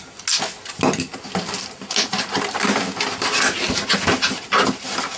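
Knife cutting the tape on a cardboard box and the box being handled: a run of irregular scrapes, clicks and rustles.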